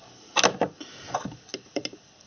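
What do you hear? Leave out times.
Small flat screwdriver picking and scraping at the copper winding of a motorcycle ignition stator coil, with irregular light clicks, scratches and a few soft knocks as the stator is handled on a metal bench. The corroded wire is being prised off the coil pole so that the faulty ignition coil can be rewound.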